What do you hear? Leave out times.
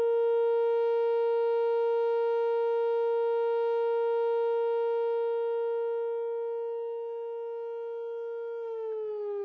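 Whelen Vortex R4 rotating outdoor warning siren sounding its steady alert tone, loud, swelling and fading as the turning horns sweep past.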